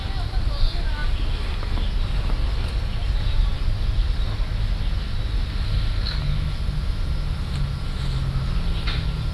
Quiet little station, Birdsong Traffic Sound